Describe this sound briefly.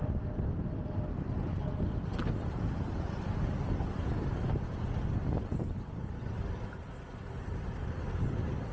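Road traffic on a busy city street: a steady low rumble of passing cars and other vehicles.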